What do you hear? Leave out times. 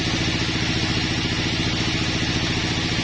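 Vertical band sawmill running steadily and sawing a pine log: a constant machine drone with a hiss of the blade in the wood.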